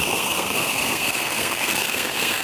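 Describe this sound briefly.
Aerosol can spraying: several short bursts.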